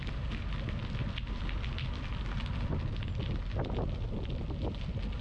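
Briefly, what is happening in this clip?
Wind rushing over a GoPro Hero 8's microphone while riding a bicycle: a steady low rumble with scattered light clicks.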